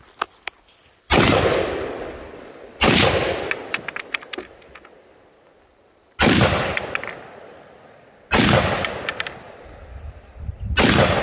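Five rifle shots from a scoped AR-style carbine, a second and a half to three and a half seconds apart, each trailing off in a long echo, with a few light ticks after some of them.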